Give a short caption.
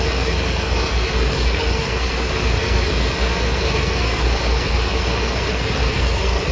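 Road vehicle engines idling steadily: a continuous low rumble with a steady mid-pitched hum over it.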